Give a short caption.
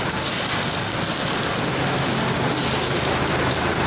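Oil sizzling on a flat griddle as jeon (Korean vegetable pancakes) fry, a steady crackling hiss.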